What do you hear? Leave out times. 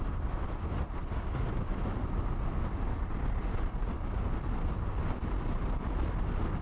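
Steady wind rush on the microphone with the deep rumble of a Yamaha NMAX scooter riding at highway speed.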